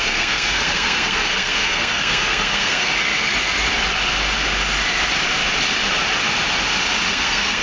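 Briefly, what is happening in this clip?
Go-kart engines running in a race: a steady mechanical din with faint wavering engine whines.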